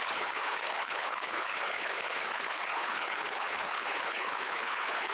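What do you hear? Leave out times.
Audience applauding, many people clapping together at an even level.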